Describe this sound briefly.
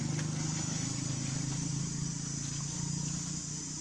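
Outdoor ambience: a steady high-pitched hiss over a low hum.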